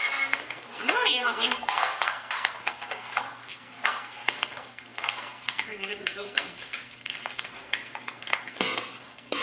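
Metal measuring cups and spoons clinking and knocking against each other and against a stainless steel mixing bowl, in a run of light, irregular taps.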